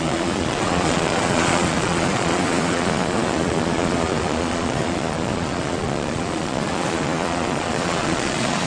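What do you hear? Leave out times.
Heavy ocean swell surging and breaking in a harbour entrance: a loud, steady rush of surf and churning water.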